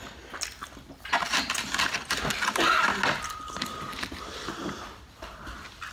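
Chewing and handling of chicken tenders and fries in a foam takeout box, with a dense stretch of crackling and clicking from about a second in that ends in a sharp click.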